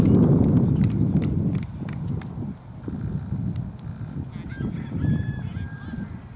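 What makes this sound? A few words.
wind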